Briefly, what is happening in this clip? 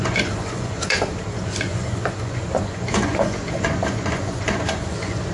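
A wooden spatula stirring thick dal in an aluminium pressure cooker, with irregular light knocks and scrapes against the pot, over a steady low hum.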